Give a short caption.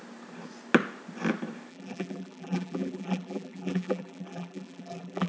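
Scissors cutting through T-shirt fabric: a run of irregular snips and blade clicks with the fabric rustling and scraping against the table.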